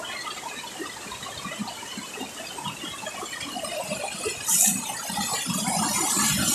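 Creek water running and splashing over and between rocks, getting louder near the end, with a short hiss about four seconds in.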